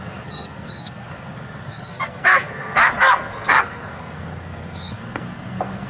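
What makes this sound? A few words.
dog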